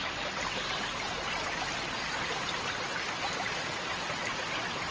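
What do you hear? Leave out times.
Stream water flowing steadily, an even rush of moving water without a beat or tune.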